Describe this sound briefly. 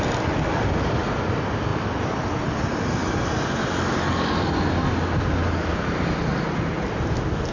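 Street traffic noise heard from a moving vehicle.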